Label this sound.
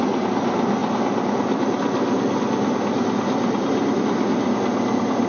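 vacuum pump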